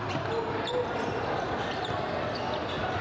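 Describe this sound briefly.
Live indoor basketball game: a basketball bouncing on the hardwood court, sneakers squeaking now and then, and players and spectators calling out indistinctly, all echoing in a large gym.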